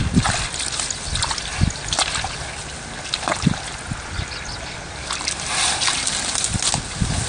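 Hands rustling through grass and working in wet mud, with faint squelches and scattered small clicks and crackles.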